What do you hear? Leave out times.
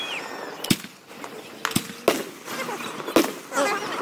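Aerial fireworks going off.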